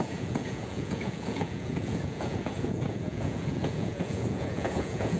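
Passenger train rolling along, heard from the open doorway of a coach: a steady low rumble of the wheels with frequent irregular clicks as they pass over the rail joints.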